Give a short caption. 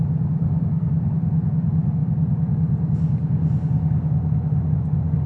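Diesel engine of a 2TE10U locomotive, a 10D100 two-stroke opposed-piston unit, running with a steady low rumble as the locomotive moves slowly closer, growing gradually louder.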